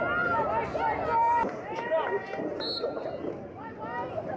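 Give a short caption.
Several spectators' voices talking over one another in the stands, the words indistinct.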